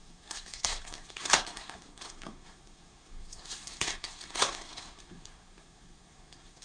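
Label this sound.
card pack wrapper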